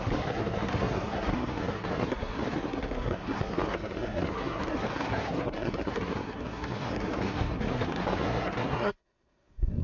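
Steady rough rumbling noise of wind buffeting the microphone on an old Super 8 sound track, with no distinct strokes standing out, cutting out to silence for about half a second near the end.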